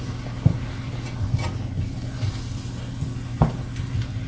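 Silicone spatula stirring and scraping moist coconut mixture in a nonstick frying pan, with two short knocks of the spatula against the pan, one under a second in and one near the end. A steady low hum runs underneath.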